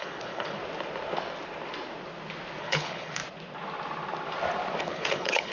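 A single sharp shot from a Silverback TAC-41 spring-powered bolt-action airsoft sniper rifle about two and a half seconds in, followed near the end by a quick cluster of three or four sharp clicks.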